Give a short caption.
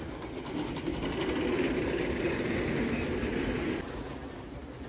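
Vintage tram passing close by.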